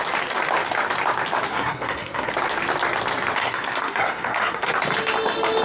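Audience applauding, a dense patter of many hands clapping. About five seconds in, a steady held tone comes in over the clapping.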